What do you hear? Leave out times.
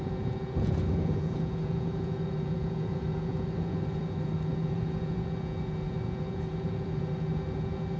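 Jet airliner cabin noise while taxiing: a steady engine drone with several fixed humming tones, heard from inside the cabin.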